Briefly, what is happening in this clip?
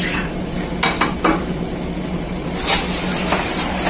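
Wooden spatula stirring rasam in a nonstick frying pan, knocking and scraping against the pan a few times.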